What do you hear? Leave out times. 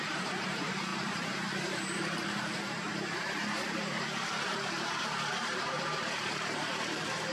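Steady outdoor background noise, a continuous hiss with a low rumble like road traffic.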